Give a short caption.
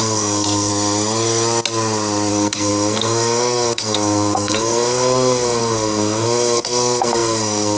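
Hand hammer striking steel wedges set in a sandstone block to split it.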